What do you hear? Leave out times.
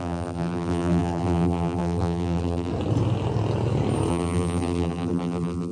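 Street traffic: motorcycle and motorized tricycle engines running, a steady engine drone.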